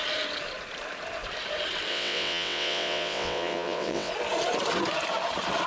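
Whine of scale RC crawler electric motors and gears as the trucks creep down a dirt bank. About five seconds in comes a loud splash and slosh as the Axial SCX-10 Dodge Power Wagon, which runs a brushless motor, drives into a muddy puddle.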